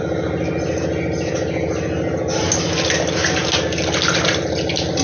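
Hands swishing and rubbing jute leaves in a steel bowl of water, with splashing and sloshing starting about halfway through. A steady low hum runs underneath.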